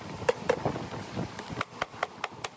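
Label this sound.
hammer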